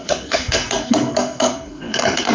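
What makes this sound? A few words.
fork on bowl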